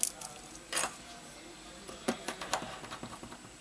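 Light clicks and taps of small metal and plastic parts being handled and pressed into place inside an opened Xiaomi Mi 9 SE smartphone, with a sharper click about a second in and a few quick clicks a little past halfway.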